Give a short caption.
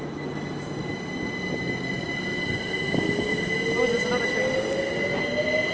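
A Class 378 Electrostar electric multiple unit pulling away and accelerating. Its traction motors whine, rising in pitch in several sweeps as it gathers speed, over a steady high tone.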